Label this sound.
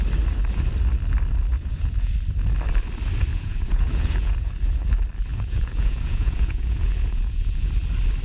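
snowboard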